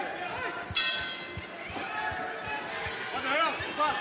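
Round bell struck once about a second in to start the round, its ring fading over a second or so, over arena voices with a shout near the end.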